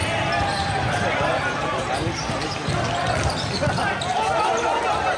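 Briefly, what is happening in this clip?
Volleyball game in a large, echoing hall. Players shout and call over constant overlapping voices.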